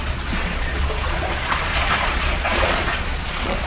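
Water sloshing and lapping softly against a small wooden boat and a swimmer beside it, in gentle washes about once a second, over a steady low rumble.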